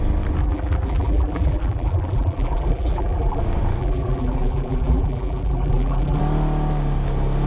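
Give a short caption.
Polaris Ranger XP 1000 side-by-side's twin-cylinder engine running under load in low gear, towing a steel drag over wet clay, heard from inside the cab.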